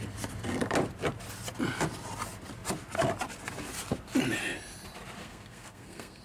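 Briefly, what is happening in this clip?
Plastic wheel-well liner being pulled back and flexed by hand: irregular rubbing, scraping and creaking of plastic, with a few short squeaks.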